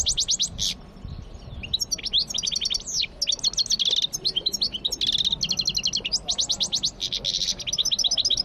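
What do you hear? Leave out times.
European goldfinch singing.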